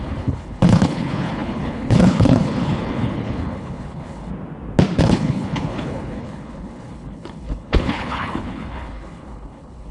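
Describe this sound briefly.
Aerial firework shells bursting.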